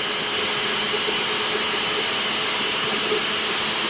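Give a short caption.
NutriBullet personal blender motor running steadily at a constant pitch, blending a smoothie.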